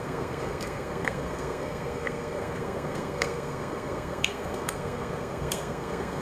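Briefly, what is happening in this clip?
A person chewing a mouthful of soft rice and peanut stew close to the microphone. A few short, sharp clicks are scattered through it over a steady low background hum.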